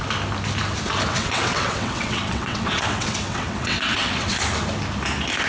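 Forty-day-old kittens crunching dry kibble from a plate as they are weaned onto dry food: faint, scattered crunches and clicks, with a few louder ones about three and a half seconds in and near the end.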